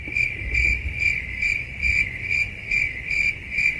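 Crickets chirping: a high chirp that pulses evenly about twice a second, over a faint low rumble.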